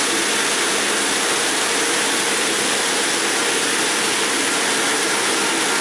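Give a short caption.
Multi-blade granite block cutter running steadily as its large water-cooled circular saw cuts down through a granite block. The sound is an even, unchanging hiss of blade, stone and spray water, with a faint hum.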